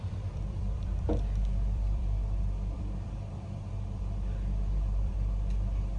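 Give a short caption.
Railway station ambience.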